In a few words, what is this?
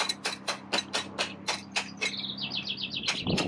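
spray bottle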